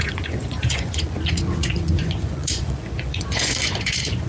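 Kittens faintly crunching dry kibble: scattered small crunches and clicks, with a brief rustle shortly before the end.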